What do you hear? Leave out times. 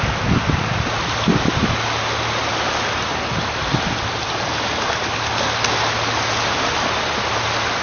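Steady rush of shallow water rippling over a pebbly shoreline.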